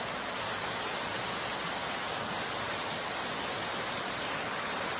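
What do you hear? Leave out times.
Water rushing and splashing over rocks in a small stony cascade, a steady, unbroken churning.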